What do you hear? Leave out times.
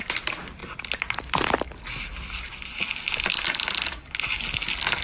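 A domestic cat eating dry kibble from a plastic bowl: rapid, irregular crunching and clicking of the pellets as it chews and paws them out.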